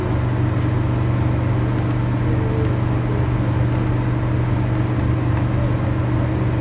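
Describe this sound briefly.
Steady running noise of a moving passenger train, heard from inside the carriage: a constant low drone with several unchanging tones over an even rumble and rattle.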